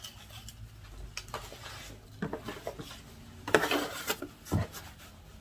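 Clothing being handled over a cardboard box: fabric rustling and rubbing with small clicks, loudest in a brief burst about three and a half seconds in.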